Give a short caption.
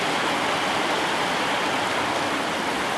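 Heavy rain pouring steadily onto flooded ground, a dense even hiss that swells slightly now and then.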